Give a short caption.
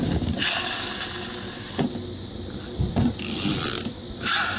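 Pullback spring motors of die-cast toy ambulances whirring and ratcheting as the cars are pulled back and released, in several short bursts.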